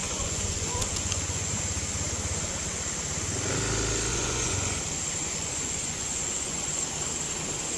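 A vehicle engine running at a distance over a quiet outdoor background. Its low hum grows louder about halfway through and then fades, with a steady thin high-pitched whine throughout.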